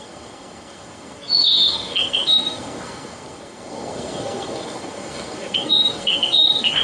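Narcissus flycatcher singing: two short phrases of quick, clear high notes, the first about one and a half seconds in and a longer, louder one about six seconds in.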